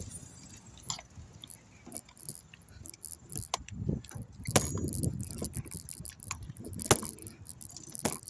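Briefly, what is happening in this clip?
Bicycle rattling and clinking over a rough trail, with irregular sharp knocks and a metallic jangle from loose parts.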